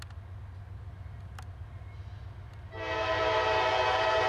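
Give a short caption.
An approaching CSX diesel freight locomotive rumbling low and steady.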